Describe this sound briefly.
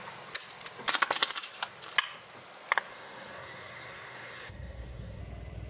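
Car tyre rolling slowly over plastic toothpaste tubes, crushing them: four bursts of sharp cracking and popping as the plastic tubes and their caps split, over a low steady rumble.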